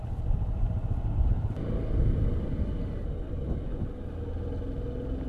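Motorcycle riding at a steady cruise: engine running under a heavy low rumble of wind on the microphone, with a faint steady engine tone coming through from about two seconds in.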